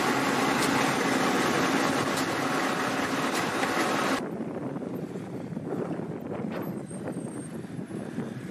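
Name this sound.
missile launcher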